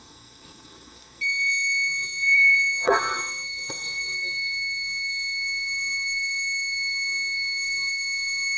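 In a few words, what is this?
piezo buzzer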